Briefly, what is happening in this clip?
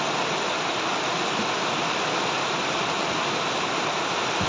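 Rushing water.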